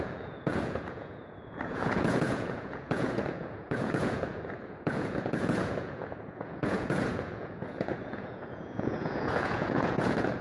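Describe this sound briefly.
New Year's Eve fireworks bursting overhead.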